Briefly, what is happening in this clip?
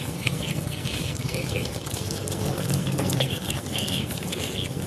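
Several puppies eating cooked rice from a plastic tub: busy chewing, smacking and lapping, with many small clicks, above a steady low hum.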